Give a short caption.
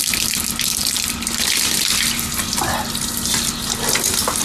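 Water from a garden hose spraying and splashing onto a horse and wet concrete, coming in surges with dripping between them.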